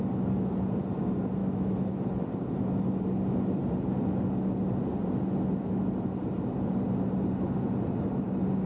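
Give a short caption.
Cabin noise aboard a McDonnell Douglas DC-9-30 climbing out after takeoff: its rear-mounted Pratt & Whitney JT8D turbofans running, with loud rushing airflow.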